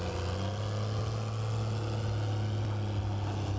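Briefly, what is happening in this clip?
Turbocharged 6.6-litre John Deere tractor diesel running flat out under heavy load while dragging a tractor-pulling weight-transfer sled, a loud, steady drone whose pitch sags and recovers slightly as the load builds.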